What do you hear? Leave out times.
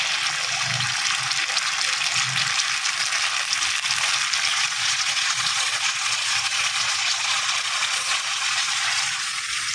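Tomato sauce sizzling in hot oil with onion and garlic in a wok.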